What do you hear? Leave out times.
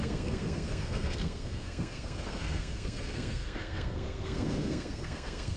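Steel hardtail mountain bike riding fast over a dirt singletrack: a continuous rumble of tyres on the trail with a dense clatter of small knocks and rattles from the bike over bumps, and wind rushing over the microphone.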